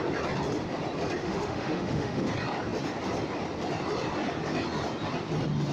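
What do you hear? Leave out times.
Express passenger train passing at speed behind a CC 206 diesel-electric locomotive.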